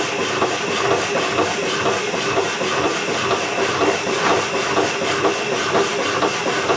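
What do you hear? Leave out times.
Power hacksaw with a new blade cutting two-inch round bar stock: the electric motor running and the blade rasping back and forth through the metal in an even rhythm.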